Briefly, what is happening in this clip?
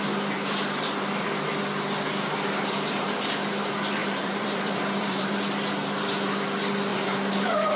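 Shower water running steadily into a bathtub, a constant splashing hiss with a steady low hum underneath.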